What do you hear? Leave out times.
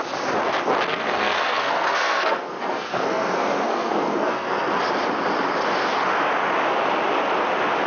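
Sea-Doo jet ski engine running at speed, mixed with wind buffeting the microphone and rushing water from the hull and wake.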